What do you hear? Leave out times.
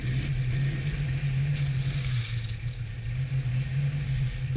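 Wind buffeting a handheld action camera's microphone while skiing, mixed with skis scraping and hissing over packed snow.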